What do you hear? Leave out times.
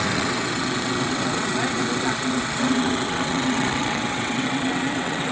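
Portable petrol generator running at a steady speed.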